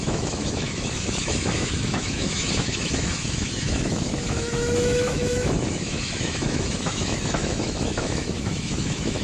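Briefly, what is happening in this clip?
Steady wind and rumbling running noise of a moving steam-hauled train, heard at an open carriage window.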